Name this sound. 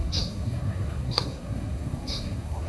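animal chirps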